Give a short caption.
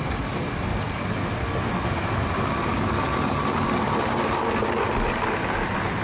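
Motorised Lego train running on plastic track.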